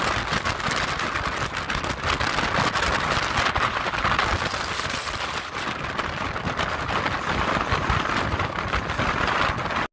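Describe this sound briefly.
Storm-force wind blowing across a smartphone's microphone, a loud, steady rushing noise that swells and eases in gusts.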